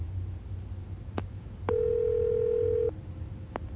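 Telephone ringback tone as an outgoing call rings through: one steady ring tone lasting about a second, with a click before it and another click near the end.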